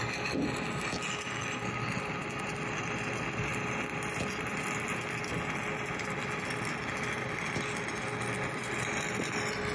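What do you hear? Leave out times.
Stick (SMAW) welding arc from a 3/32-inch 7018 electrode at 90 amps, giving a steady, even crackling hiss as the first fill pass is weaved onto a bevelled plate joint.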